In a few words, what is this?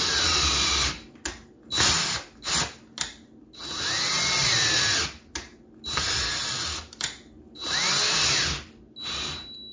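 cordless drill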